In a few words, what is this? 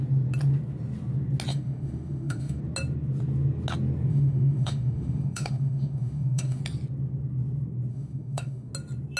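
spoon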